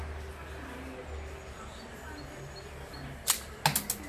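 A Discovery 100 recurve training bow shot near the end: two sharp knocks about a third of a second apart, the string's release and then, louder, the arrow striking the target, over a steady low rumble.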